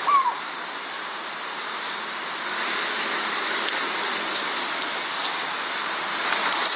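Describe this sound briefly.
Night chorus of crickets and other insects: a steady, high, continuous trill over a hiss.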